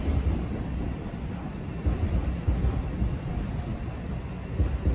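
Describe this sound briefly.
New MBTA Red Line subway car running in a tunnel, heard from inside the car: a heavy low rumble of wheels on rail.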